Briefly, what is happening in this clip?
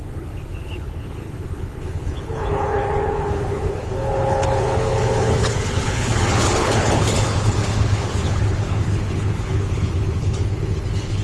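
Air horn of the approaching CSX freight's lead locomotive, a GE CW44AC diesel-electric, sounding a multi-note chord in two blasts.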